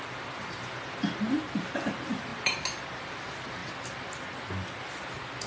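A fork clinking lightly against a salad bowl, a single clink about two and a half seconds in and a few more near the end, with a faint low murmur of a voice shortly before the first clink.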